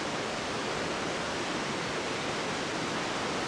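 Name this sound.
waterfall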